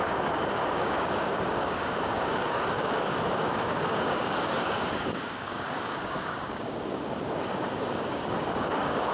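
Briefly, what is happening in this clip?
Small sea waves breaking and washing up the shore, with foam rushing over the sand.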